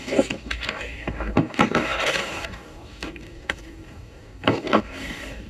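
Handling noises from a piece of cardboard and a small plastic part being worked at a table: two pairs of sharp clicks and taps about three seconds apart, each followed by a brief soft rustle.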